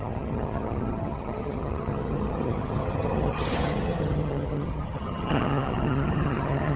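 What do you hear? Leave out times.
Diesel city bus pulling away and driving past, its engine running with a rising and falling pitch.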